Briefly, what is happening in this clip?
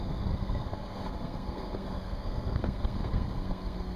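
Yamaha WaveRunner jet ski engine running at speed with a steady droning hum.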